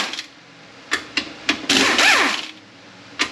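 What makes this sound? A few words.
power driver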